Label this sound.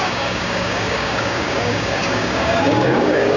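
race car engine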